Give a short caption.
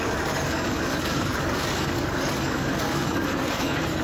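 Tractor engine running steadily as it pulls a three-row sugarcane cutter planter, mixed with the planter's cutting and feeding mechanism clattering.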